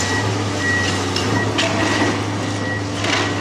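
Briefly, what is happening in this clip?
A tracked hydraulic excavator's diesel engine runs steadily under load while it pulls down brick masonry. It comes with repeated crunching, knocking and clattering of falling bricks and rubble.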